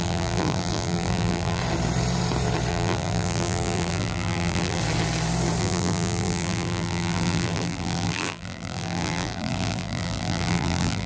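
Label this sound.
string trimmer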